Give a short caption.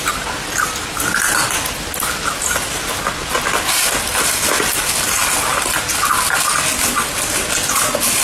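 Hard ice being bitten and chewed: sharp, irregular cracks and crunches, with chunks of ice clinking and a plastic bag crinkling.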